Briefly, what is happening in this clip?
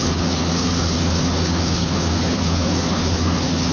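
Steady rain, an even hiss that holds level throughout, with a steady low hum underneath.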